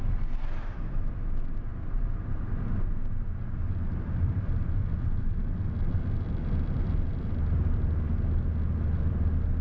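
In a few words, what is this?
car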